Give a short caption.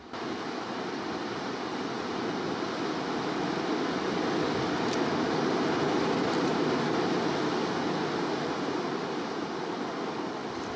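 Ocean surf breaking in a rocky cove below, a steady rushing wash that slowly swells and eases.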